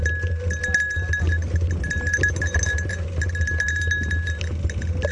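Mountain bike rolling down a rough dirt trail: a steady high metallic ringing that keeps breaking off, with frequent clinks and rattles, over a low rumble of tyres and wind.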